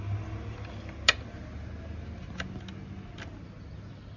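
Handling sounds from fitting an antenna adapter plug into the back of a car-stereo head unit. One sharp click about a second in is the loudest, with a few fainter clicks around it, over a steady low hum.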